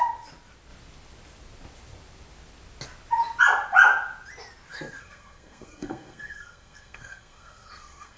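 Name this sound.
puppy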